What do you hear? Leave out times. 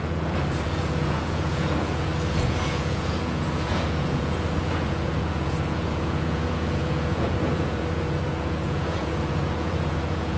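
Hitachi Zaxis 350 high-reach demolition excavator's diesel engine and hydraulics running steadily, with a constant whine. A few sharp cracks and knocks come through as its Trevibenne crusher jaw breaks concrete from the building.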